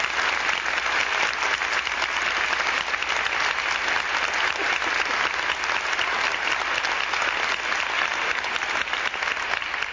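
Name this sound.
audience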